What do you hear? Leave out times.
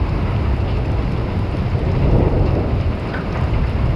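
Wind buffeting the microphone over the steady hiss of heavy rain in a thunderstorm.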